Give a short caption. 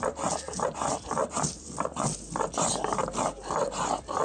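Stone muller scraping and rolling back and forth on a sil stone grinding slab, crushing dried red chillies, garlic and cumin seeds into a masala: repeated rough grinding strokes, stone on stone.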